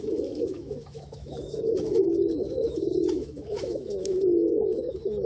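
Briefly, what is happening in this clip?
Several Iranian high flyer pigeons cooing, with repeated warbling coos overlapping one another.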